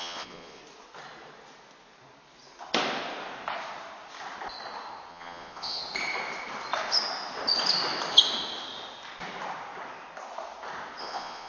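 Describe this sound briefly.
Table-tennis ball clicking off bats and the table in short doubles rallies, sharp taps with a brief high ring, echoing in a large hall.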